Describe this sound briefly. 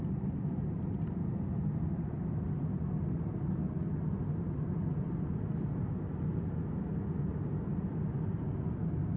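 Steady low rumble of an Airbus A350-1000 airliner cabin in cruise, engine and airflow noise, with a few faint clicks from the meal tray and its packaging.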